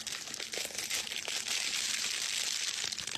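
Hands crinkling and unfolding packaging wrapping: a dense, crackling rustle full of small clicks, loudest in the second half.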